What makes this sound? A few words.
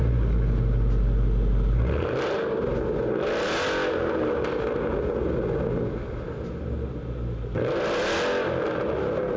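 car exhaust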